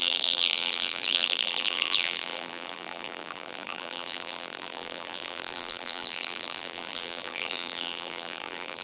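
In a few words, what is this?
birds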